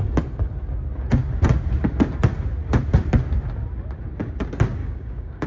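Fireworks display: aerial shells bursting in quick, irregular succession, several bangs a second over a continuous low rumble, thinning out briefly a little past the middle.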